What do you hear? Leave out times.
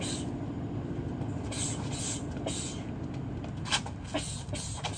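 Short, sharp hissing exhalations, several in a row, of a boxer breathing out with her punches while shadowboxing, over a steady low rumble like nearby traffic.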